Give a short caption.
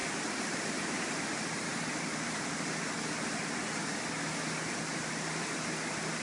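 A boat underway: a steady motor drone under the rush of water along the hull and wake.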